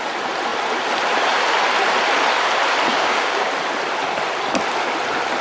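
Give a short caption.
Shallow river running over stones.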